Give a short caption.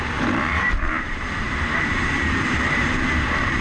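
Kawasaki KX250 motocross bike engine heard from onboard, revving up and down repeatedly as it is ridden hard around a dirt track.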